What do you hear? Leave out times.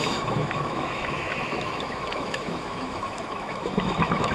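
Scuba breathing heard underwater.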